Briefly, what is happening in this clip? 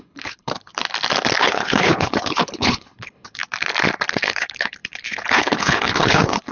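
Foil-lined trading-card pack wrappers being crinkled and torn open, with cards handled and stacked, in irregular bursts of crackling.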